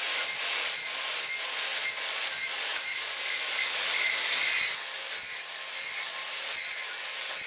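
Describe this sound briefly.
Electric angle grinder running steadily, its abrasive disc worked around the cut end of thin steel exhaust tubing to clean the edge and take off the burrs.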